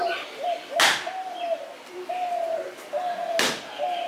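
Two sharp cracks about two and a half seconds apart as a bael fruit (stone apple) is struck against hard ground to split its woody shell. A bird calls over and over in the background, with short, slightly falling notes.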